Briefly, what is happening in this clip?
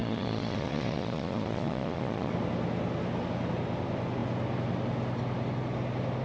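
Scania P410 truck's diesel engine running while driving.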